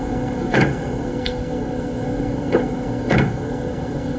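Sharp plastic clicks from temporary printheads being pulled out of an HP Latex 110 printhead carriage: two loud clicks about two and a half seconds apart, with fainter ticks between them, over a steady low hum.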